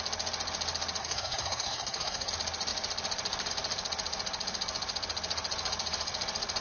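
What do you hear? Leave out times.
Super 8 film projector running with a fast, even mechanical clatter and hiss.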